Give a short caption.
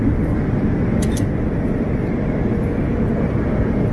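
Steady roar inside a Boeing 787-9 airliner's cabin in flight: engine and airflow noise, with a couple of faint clicks.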